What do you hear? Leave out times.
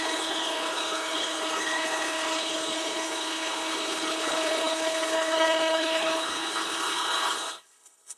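Router running at reduced speed with a 2-inch core box bit, milling a cove profile into a mahogany handle blank: a steady whine over the hiss of the cut.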